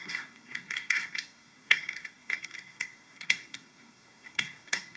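Irregular sharp plastic clicks and taps of Lego pieces being handled and pressed onto a small Lego mail truck.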